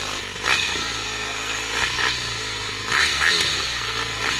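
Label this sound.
dirt bike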